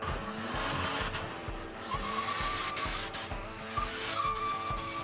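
Ford AU Falcon drift car doing a smoky burnout and donuts: the rear tyres spin and screech on the tarmac under the engine's power. A high steady squeal rings out twice, for about a second each time, about two and four seconds in.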